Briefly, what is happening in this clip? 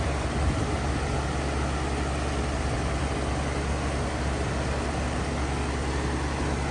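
Carrier Comfort 25HCE 3-ton heat pump outdoor unit running in heat mode, its scroll compressor and outdoor fan going together: a steady low hum under an even rush of air.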